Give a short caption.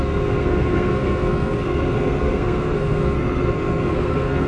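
Haas Desktop Mill running, its spindle spinning an end mill through a plastic block: a steady machine whine with several held pitches over a low rumble.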